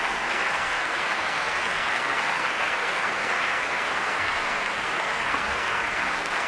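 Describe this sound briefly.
Audience applauding after an orchestral performance, a dense, steady clapping that keeps up at an even level.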